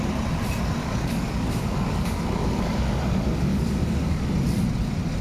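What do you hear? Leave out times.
Road traffic with buses and cars passing: a steady drone of engines and tyres.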